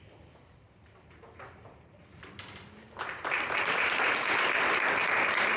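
Near quiet with small rustles, then an audience breaks into applause about three seconds in, steady many-handed clapping.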